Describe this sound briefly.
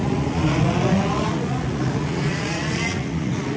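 Race truck diesel engine running with a heavy low rumble.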